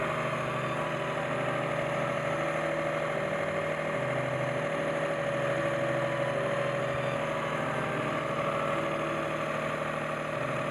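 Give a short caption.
Daihatsu Terios Kid's small three-cylinder engine idling steadily with the bonnet open.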